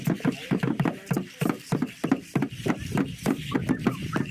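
Drum beaten in a steady, quick dance rhythm, several strikes a second, with some voices faintly between the beats.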